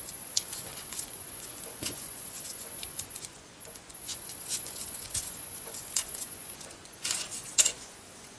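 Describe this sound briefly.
Folded paper units of modular 3D origami being pushed onto the model by hand: irregular light paper rustles and small clicks.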